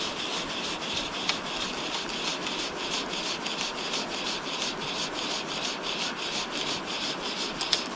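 River water running steadily, with a fast, evenly spaced high ticking or rasping over it.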